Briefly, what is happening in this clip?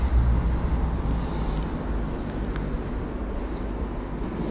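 A low, steady outdoor rumble with light clicks and rustles as a small European perch is unhooked by hand.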